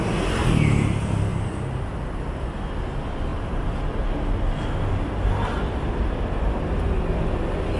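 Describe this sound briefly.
Busy city-street traffic: a steady low rumble of engines and tyres.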